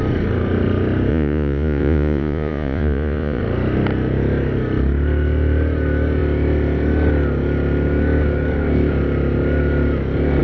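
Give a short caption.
ATV engine running under way, its pitch wandering up and down with the throttle.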